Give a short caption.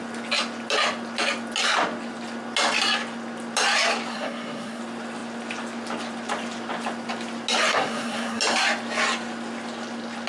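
A metal utensil stirring and scraping steak, peppers and onions in gravy around a metal skillet, mixing in freshly added water.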